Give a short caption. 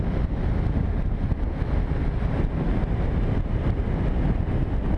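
Steady wind rushing and buffeting over the microphone of a camera on a moving cruiser motorcycle, with the motorcycle's engine and road noise running underneath.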